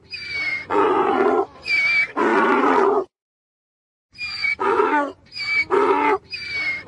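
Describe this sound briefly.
Deer calls: short pitched calls.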